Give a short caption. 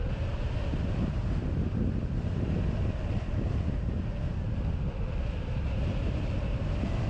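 Steady rush of airflow buffeting the microphone on a hang glider in flight, heavy and rumbling low down, with a faint wavering tone running through it.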